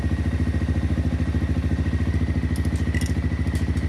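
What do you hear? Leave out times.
Honda CRF250L's single-cylinder four-stroke engine running steadily in gear with the rear wheel off the ground. It keeps running with the side stand down because the side-stand and clutch safety switches have been bypassed.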